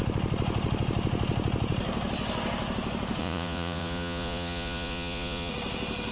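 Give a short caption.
Circular saw bench belt-driven by a stationary single-cylinder diesel engine, ripping waru (sea hibiscus) planks lengthwise. The engine runs steadily throughout, while the hiss and whine of the blade cutting the wood come and go over several passes.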